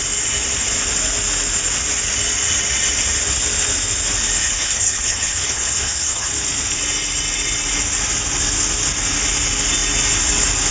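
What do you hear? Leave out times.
Butler Newall CNC strut grinder running, its grinding wheel working along a turning metal shaft.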